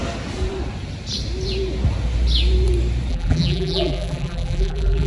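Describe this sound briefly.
A dove cooing in a steady string of short, rounded notes, with a small bird's quick, high, falling chirps scattered over it, above a low rumble.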